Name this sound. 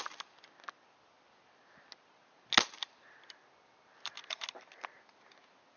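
airsoft gun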